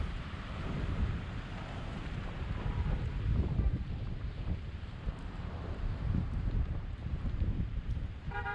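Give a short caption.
Traffic at a city intersection, with wind rumbling on the microphone.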